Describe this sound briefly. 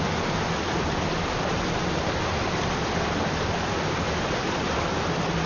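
Waterfall pouring over rocks: a steady, unbroken rush of falling water.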